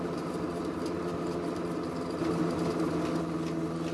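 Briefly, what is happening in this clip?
Chinon 2000GL dual-gauge cine projector rewinding film: its motor starts suddenly and runs with a steady hum and fast, dense ticking.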